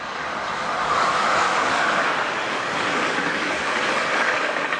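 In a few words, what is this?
freight train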